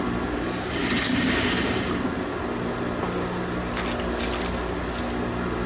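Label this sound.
sewing machine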